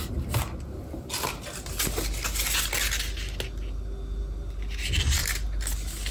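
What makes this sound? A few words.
scissors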